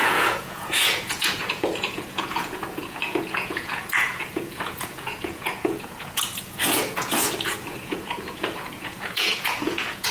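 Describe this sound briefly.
Close-miked eating sounds: a person chewing seafood paella with scattered short clicks and snaps, and a utensil now and then clinking on a ceramic plate.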